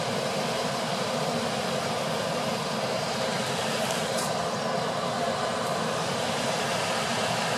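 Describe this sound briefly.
Steady ambient background noise: an even hum and hiss at a constant level, with no distinct events.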